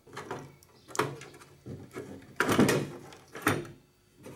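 Hand tools and fuel-pump parts knocking and clattering as they are handled and set down on a removed fuel tank: several separate sharp knocks, the loudest and longest a little under three seconds in.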